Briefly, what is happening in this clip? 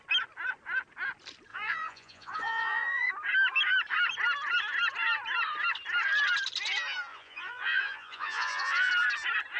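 A flock of gulls calling: many harsh cries overlapping.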